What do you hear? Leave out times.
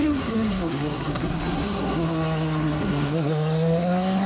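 Carburetted racing motorcycle engine under race load, its pitch climbing and falling again and again as the throttle is opened and closed through the corners.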